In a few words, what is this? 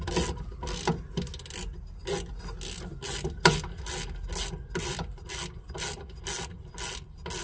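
brake fitting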